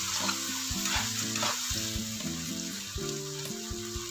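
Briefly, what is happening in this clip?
Green beans and shrimp sizzling as they stir-fry in a wok.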